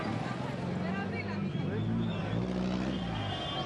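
City street traffic, with cars driving past and a car horn that cuts off just after the start, under voices from the crowd.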